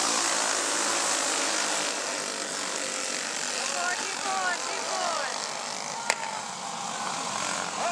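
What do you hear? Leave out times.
A pack of flathead-engine racing karts running together at speed, a steady overlapping engine drone.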